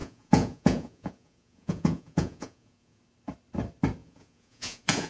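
Screwdriver tip scratching into a piano case's wood in a string of short, irregular strokes, scribing a match mark. The last few strokes, near the end, are louder.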